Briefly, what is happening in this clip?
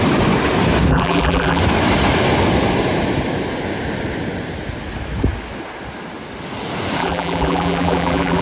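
Small ocean waves breaking and washing up a sandy beach.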